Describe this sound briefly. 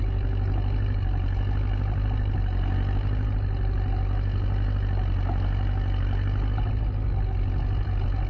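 1956 Case 300 tractor engine running steadily while pulling a moldboard plow.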